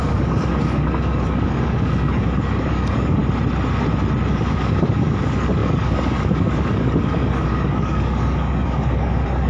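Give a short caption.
Street traffic noise beside parked trucks.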